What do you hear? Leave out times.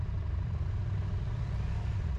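Adventure motorcycle engine running at low speed along a rough dirt trail, heard from the bike, its pitch rising and falling as the throttle is worked, over a steady rushing noise.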